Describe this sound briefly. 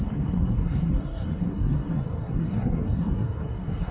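Wind buffeting the microphone as a steady low rumble, out on open water from a boat.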